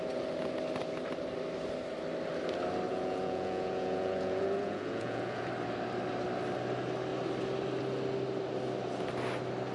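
Motorboat engine running steadily, its pitch stepping up about two and a half seconds in and rising again about five seconds in.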